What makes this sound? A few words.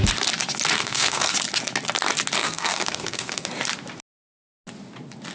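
foil wrapper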